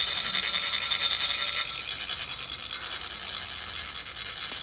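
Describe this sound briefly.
Metal chak-pur funnels being rasped with a metal rod to trickle coloured sand onto a sand mandala.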